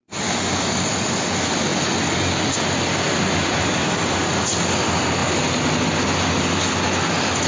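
Road traffic with heavy concrete mixer trucks driving past: a steady rushing noise with a low engine hum, slowly growing louder.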